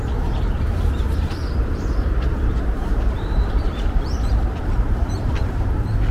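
Small birds giving short, high chirps here and there over a steady low rumble.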